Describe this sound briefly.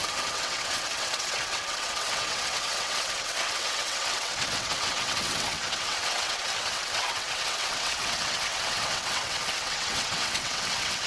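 Water gushing from an open fire hydrant and splashing onto the street pavement, a steady hiss.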